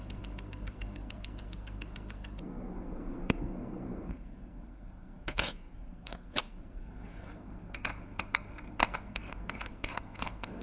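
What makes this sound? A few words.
watch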